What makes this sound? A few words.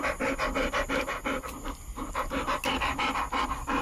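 dog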